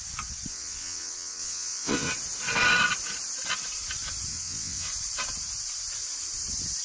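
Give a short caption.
A steady high-pitched insect chorus, with a few scraping knocks of concrete blocks being set down on one another.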